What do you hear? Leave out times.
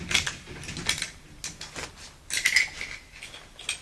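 A key being worked in the lock of a storage-locker door, making a run of small metallic clicks, rattles and scrapes.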